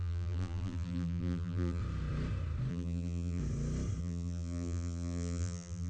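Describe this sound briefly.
ATV engine running under way on a muddy trail.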